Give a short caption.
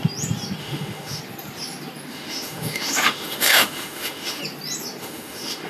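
Small birds chirping repeatedly in the background, with a few sharp clicks and knocks from handling and taking apart the plastic housing of a DeWalt angle grinder.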